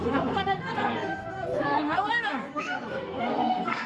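Several people talking at once, their voices overlapping.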